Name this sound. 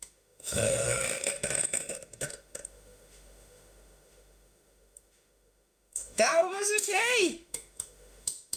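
burp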